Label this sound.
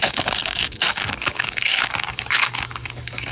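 card pack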